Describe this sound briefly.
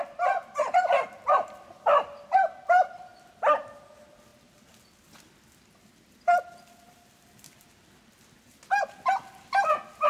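Beagles baying as they run a rabbit's track: runs of rapid, pitched bays.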